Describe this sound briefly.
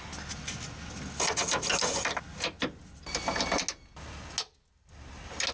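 Hand ratchet driving a 14 mm deep socket on an extension, clicking in quick runs as it is swung back and forth on the engine mount bolts, with short pauses between strokes.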